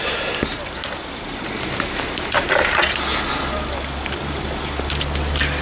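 A handful of faint, sparse metallic clicks and snips as the steel wire braid of an armoured cable is trimmed off with cutters and handled at a brass cable gland.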